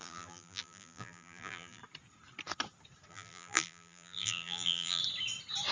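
Close eating sounds, chewing and handling food, with a few sharp clicks. About four and a half seconds in, a bird starts calling in quick, warbling chirps.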